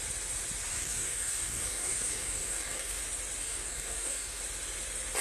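A steady hiss, then one sharp click near the end as a hand takes hold of the chrome door handle on a 1962 Lincoln Continental.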